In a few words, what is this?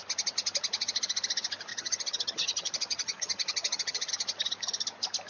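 sparrow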